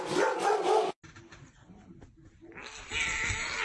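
A German shepherd's loud vocal outburst lasting about a second that cuts off abruptly. After that the sound is low, and a noisy rustle rises near the end.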